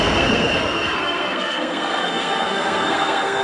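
A loud explosion's roar slowly dying away after a sudden blast, with a thin steady high whine running through it.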